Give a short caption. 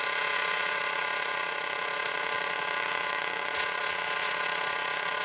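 AC TIG welding arc on aluminium, using the welder's high-frequency setting.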